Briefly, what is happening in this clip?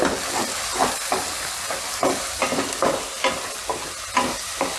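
Chopped spring onions sizzling in hot oil in a kadai.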